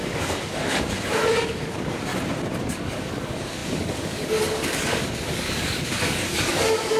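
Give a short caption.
A freight train of covered hopper cars rolling past close by: steady rumble and clatter of steel wheels over the rails, with brief wheel squeals a few times.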